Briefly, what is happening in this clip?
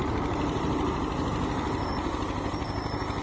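Eicher tractor's diesel engine working under load as it pulls a 12-disc harrow through ploughed soil, with a rapid, even exhaust beat.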